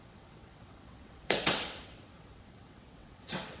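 Two hand claps in quick succession, echoing in an underground parking garage.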